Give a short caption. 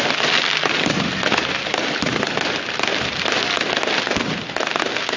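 Fireworks display: a dense, continuous crackling of crackling-star shells.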